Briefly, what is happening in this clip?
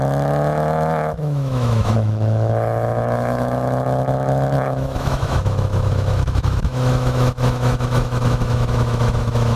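Fiat 500 Abarth's turbocharged 1.4-litre four-cylinder, heard from inside the cabin through a catless downpipe and twin-muffler cat-back exhaust. It rumbles low while the car rolls slowly.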